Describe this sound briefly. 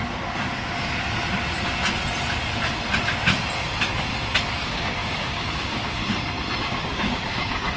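Container freight train behind an EF210 electric locomotive passing at speed: a steady rumble of wheels on rail.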